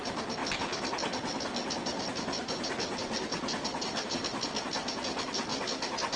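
Ride-on miniature railway locomotive running along its track, heard from on board: a steady rumble of running wheels and track with a rapid, even beat, about eight pulses a second.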